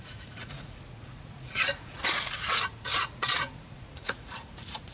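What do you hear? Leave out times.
Clusters of sharp knocks and clinks from hand tools striking, several with a brief ring.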